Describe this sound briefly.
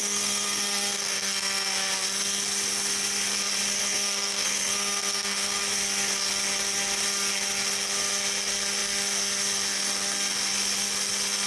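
Small electric drill running steadily with an even hum while its 3 mm bit grinds a hole into an 8 mm ruby ball.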